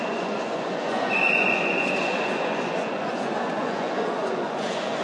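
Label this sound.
whistle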